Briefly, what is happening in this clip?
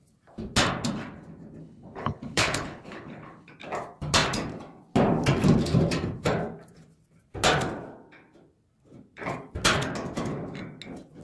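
Hand punch pliers punching plug-weld holes through the flange of a new steel quarter panel.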